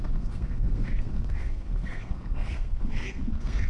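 Wind buffeting the microphone, with faint waterfowl calling repeatedly across the water, about two calls a second.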